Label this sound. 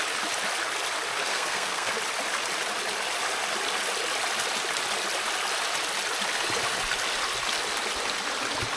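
stream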